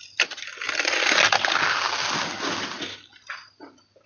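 Plastic toy vehicles scraping and rattling against rough wood and sand, with one sharp knock about one and a half seconds in.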